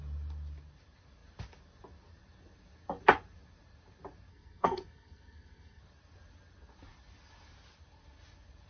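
Glassware being set down on a wooden table: a few short knocks, the loudest two about three and four and a half seconds in. A low hum stops about half a second in.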